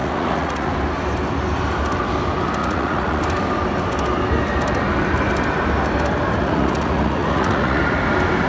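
Steady background din of a busy indoor arcade, with no single sound standing out; it grows slightly louder about halfway through.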